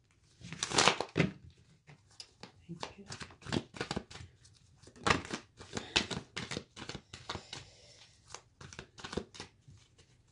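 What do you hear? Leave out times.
A deck of tarot cards shuffled by hand: quick papery strokes of cards slipping and dropping onto the deck, in spells with short pauses between.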